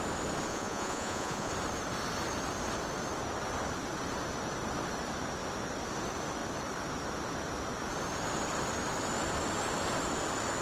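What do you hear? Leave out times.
Wind rushing over the onboard camera of a Popwing RC flying wing in flight, with the high, steady whine of its electric motor and propeller.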